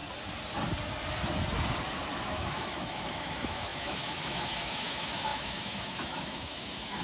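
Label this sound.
steam locomotive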